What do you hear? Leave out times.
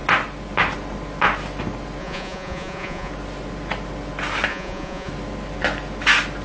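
Bread dough being kneaded by hand on a wooden tabletop as butter is worked in.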